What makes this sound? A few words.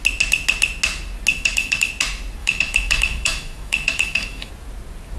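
clicking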